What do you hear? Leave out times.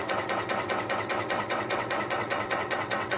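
Cummins PT injector test bench running with an injector mounted, its spindle turning at 300 rpm: a fast, even mechanical knocking over a steady machine hum, as the bench cycles the injector.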